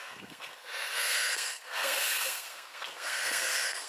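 A walker breathing hard, a hissing breath about every second, with soft footsteps on a leaf-covered, muddy woodland path.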